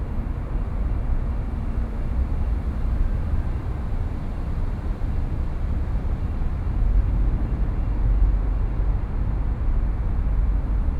Birds singing, Traffic Sound, Aircraft flying through